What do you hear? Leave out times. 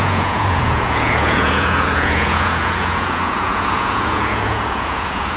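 Cars accelerating hard along a dual carriageway over steady traffic and tyre noise, their engines climbing in pitch and stepping through the gears.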